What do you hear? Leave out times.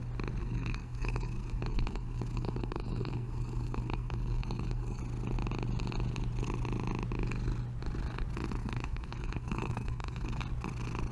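Domestic cat purring steadily and close to the microphone.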